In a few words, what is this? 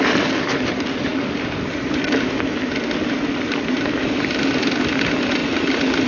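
bicycle tyres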